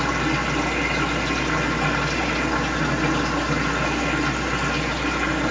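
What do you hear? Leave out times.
Steady running and splashing of aquarium water, with a low hum underneath.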